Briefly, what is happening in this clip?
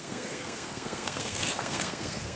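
Wind buffeting the body-worn camera's microphone.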